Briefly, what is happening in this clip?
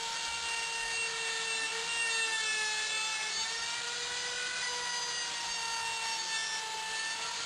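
Handheld electric router with a 3/8-inch round-over bit, running at full speed with a steady high whine while it rounds over the edges of 2x lumber shelf brackets.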